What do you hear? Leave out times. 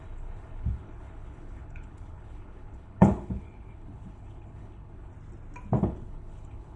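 Wooden rolling pin knocking against the counter as it is handled and set down while rolling out dough.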